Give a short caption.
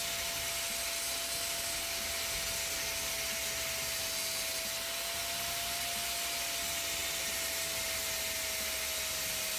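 Angle grinder with a thin cut-off disc running steadily while cutting into a metal gate frame: a steady high whine over a dense hissing grind, the pitch wavering slightly a few times as the disc bites into the metal.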